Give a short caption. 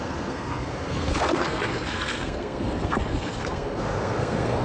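Steady rush of flowing river water.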